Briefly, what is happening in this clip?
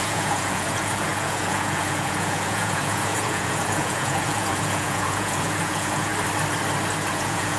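Aquarium filter running steadily: an even rush of trickling water over a low electric hum.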